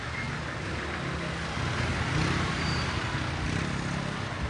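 Street traffic: motorcycle and tricycle engines running and passing, with a steady low engine hum under the road noise.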